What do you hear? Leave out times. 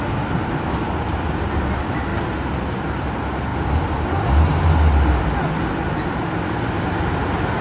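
Busy city street traffic: engines running in slow-moving traffic over a steady wash of road noise.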